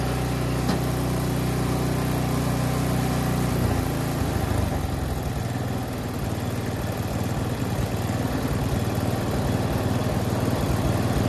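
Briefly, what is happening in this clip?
Small engine of a Craftsman Tracdrive track-drive snowblower running steadily.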